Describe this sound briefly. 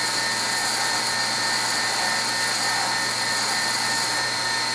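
A 1/2 HP bench grinder running steadily with its constant motor whine while a lathe form tool is freehand ground against the wheel. Stretches of grinding hiss come and go as the bit is pressed to the wheel.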